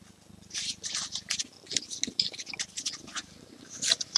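Stadium Club soccer trading cards being handled and leafed through by hand: quiet, irregular rustling and flicking of card stock, starting about a second in.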